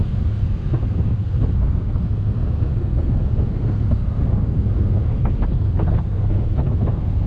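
Wind buffeting a microphone on the bow of a 1998 Sea Ray 330 Sundancer cruiser under way: a steady low rumble. Short splashes of water against the hull come now and then, more often in the second half.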